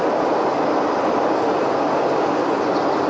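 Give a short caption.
Airliner cabin noise on the runway: the engines and airframe make a loud, steady rumble heard from inside the passenger cabin.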